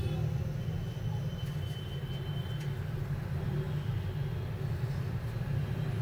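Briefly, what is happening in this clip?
A steady low rumble, with a few faint thin tones above it.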